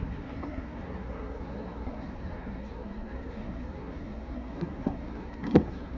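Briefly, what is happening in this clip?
Wind rumbling on the microphone over the wash of the sea.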